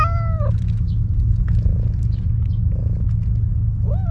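White stray cat giving two affectionate meows while being petted. The first is a loud, drawn-out 'nyaun' that falls in pitch; the second, about four seconds in, rises and then holds. A low steady rumble runs underneath both.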